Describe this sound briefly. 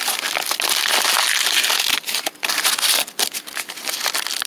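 Dry, papery husks of an ear of Glass Gem corn being pulled back and torn off by hand, crinkling and tearing in a string of rustling bursts with short pauses between them.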